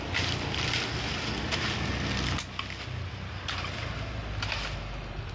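Hand hoe chopping and scraping into soil and rotting palm fronds, with irregular strikes about once a second over a low steady rumble.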